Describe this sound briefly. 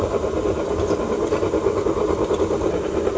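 Gas-fired foundry furnace burner running with a steady rushing noise.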